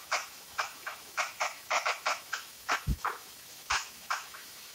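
Chalk writing on a chalkboard: a run of faint, irregular short clicks as the strokes are made, with two low knocks about three and four seconds in.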